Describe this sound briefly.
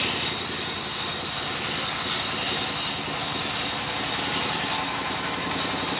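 Band sawmill running: its drive engine hums steadily.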